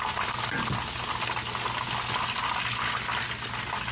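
Hot frying oil crackling and sizzling after fried red snapper, with metal tongs clacking sharply against a stainless steel colander about a second in and again near the end.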